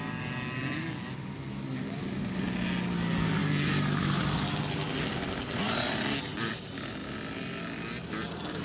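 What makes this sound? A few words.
dirt bike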